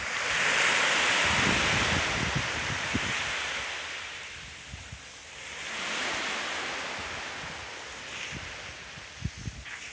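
Small sea waves washing up on a beach, swelling twice, with wind buffeting the microphone.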